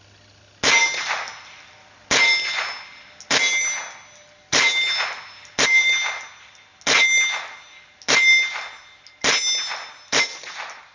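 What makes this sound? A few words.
rifle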